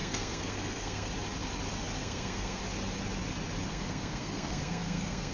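A machine running steadily with a hiss, its low hum growing stronger about halfway through.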